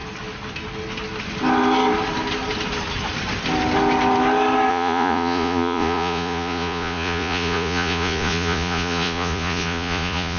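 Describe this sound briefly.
Passenger cars rolling past with a steady rumble and wheel clatter, while the Baldwin 2-8-0 steam locomotive GSMR 1702 blows its whistle.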